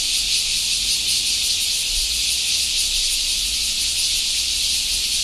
東眼產業道路, Sanxia Dist., New Taipei City - Cicada
Cicada, traffic sound, birds sound